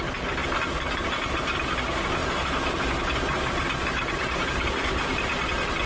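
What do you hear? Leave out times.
Traditional Nepali water mill (ghatta) running: a steady, rapid clattering and knocking from the turning millstone and its grain-feeding gear over a rushing hiss of water.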